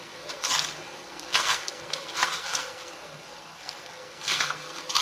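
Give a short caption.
Spoon scraping out the inner leaves and hairy choke of a globe artichoke.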